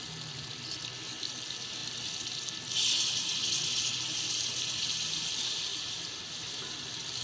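Chicken, potato and pea curry sizzling in hot oil in a metal pot, a steady hiss that gets suddenly louder about two and a half seconds in and stays strong.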